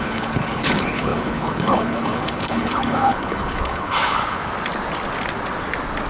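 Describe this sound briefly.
Football training.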